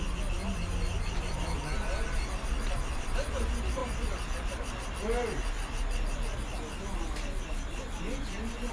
South Xizang Road, Shanghai - Bird and flower market
walk in the Bird and flower market, Binaural recording, Zoom H6+ Soundman OKM II